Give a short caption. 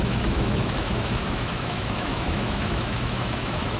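Steady rain falling during a thunderstorm.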